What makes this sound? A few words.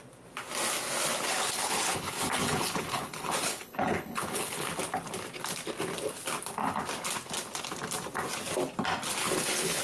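knife chopping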